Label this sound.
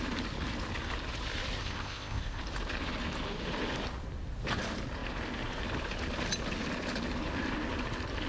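mountain bike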